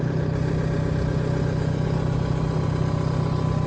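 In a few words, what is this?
dozer engine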